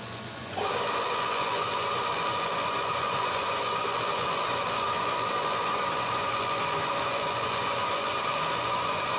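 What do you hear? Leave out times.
Round-rod sanding machine running steadily with a whine as a wooden chair-leg rod is fed through its sanding head.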